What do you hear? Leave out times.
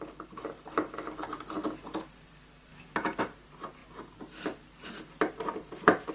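Hand screwdriver turning out the small screws of a plastic module lid: spells of scraping, rubbing and clicking of the blade in the screw heads. Hard taps and clicks come in between as the screws and the plastic lid are handled and set down.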